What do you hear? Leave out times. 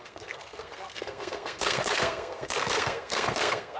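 Semi-automatic pistol fired rapidly during a practical shooting stage, mostly in quick pairs of shots, about a dozen in all.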